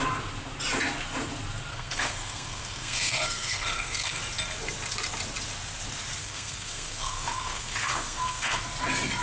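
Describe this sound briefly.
Hot cooking oil sizzling as battered tofu fries, a steady hiss with scattered sharp crackles and pops.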